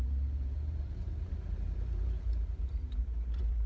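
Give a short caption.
1991 Chevy C3500 rollback tow truck heard from inside the cab while driving: a deep engine and road rumble whose pitch rises and falls a few times.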